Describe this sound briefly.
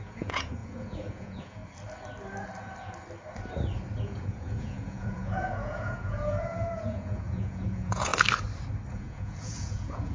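Chickens clucking and a rooster crowing in the background, faint and wavering.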